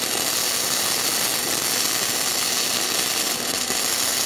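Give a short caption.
Gasless flux-cored wire-feed welding arc from a 110-volt welder on DC electrode-negative.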